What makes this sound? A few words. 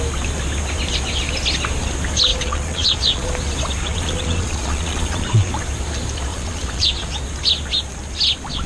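bird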